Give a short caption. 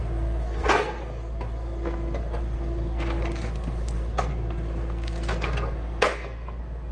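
A Kubota mini excavator's diesel engine running steadily while wood cracks, splinters and snaps over and over as trees and brush are pushed down and broken.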